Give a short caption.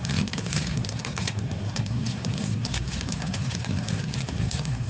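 Packaging being handled, crinkling with many irregular sharp crackles, over a steady low hum.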